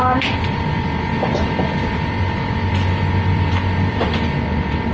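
Kitchen work at a gas stove as a wok is set up to boil water: one sharp click about half a second in, then a few faint knocks, over a steady low hum.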